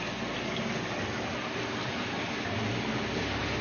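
Steady rush of running water churning the surface of a shallow goldfish holding tank.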